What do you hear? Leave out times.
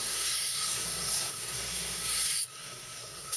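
Baldor bench buffer motor running with a steady whine while a knife is pressed against its spinning buffing wheel, giving a loud rushing rub. The rubbing breaks off briefly several times as the blade is lifted and put back to the wheel.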